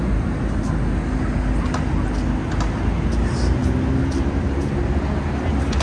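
Steady rumble of city street traffic.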